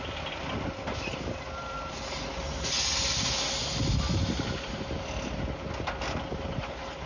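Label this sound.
dump truck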